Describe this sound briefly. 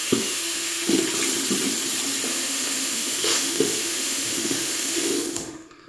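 Water running from a bathroom sink faucet into the basin as a toothbrush is rinsed under it, with a few short knocks.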